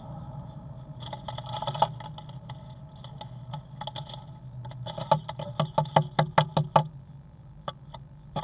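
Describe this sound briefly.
A great tit moving about inside a wooden nest box.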